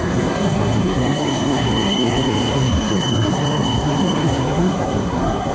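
A tram rolling past close by: a steady low rumble of wheels on the rails, with a thin high whine that swells in the middle and fades toward the end.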